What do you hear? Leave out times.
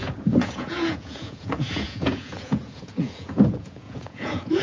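Two people kissing passionately, with breaths and bodies thudding against the wall of an elevator car.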